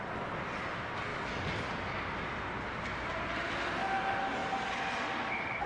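Steady noise of an ice hockey game in an indoor rink: skates on the ice and general arena din, with a few faint voices or calls near the end.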